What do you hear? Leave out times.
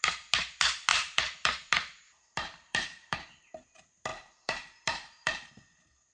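A steady high insect buzz.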